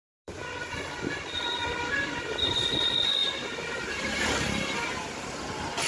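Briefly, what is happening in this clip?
Road rumble and wind noise from a car driving along a highway.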